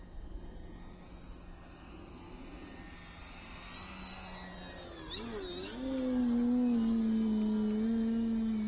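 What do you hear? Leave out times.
Electric RC plane in flight, its brushless motor and 15x8 inch wooden propeller making a steady pitched hum with a faint high whine.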